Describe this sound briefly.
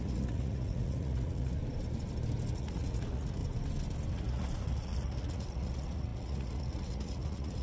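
Cockpit sound of a small single-engine propeller airplane landing, its engine droning steadily at low power.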